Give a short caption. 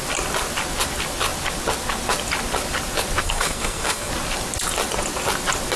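Close-up eating sounds of japchae.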